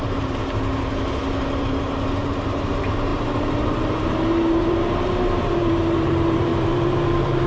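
Peterbilt dump truck's diesel engine heard from inside the cab, pulling a load of gravel along a road. The engine note climbs a little about halfway through as the truck picks up speed, then holds steady.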